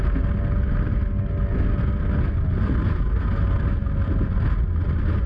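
Mercury 2.0-litre V6 two-stroke outboard running steadily at high speed, pushing a speedboat at about 95 km/h, with wind buffeting the microphone and water rushing past the hull.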